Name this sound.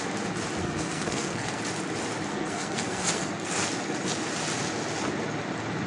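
plastic bag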